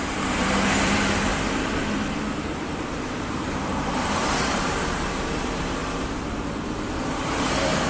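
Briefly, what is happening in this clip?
Renault 440 truck's diesel engine running at low road speed, heard from the cab. Oncoming lorries pass close by in brief rushing swells several times.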